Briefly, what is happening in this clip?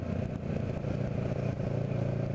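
Kawasaki Ninja 650R parallel-twin engine heard from the rider's seat as the bike pulls away.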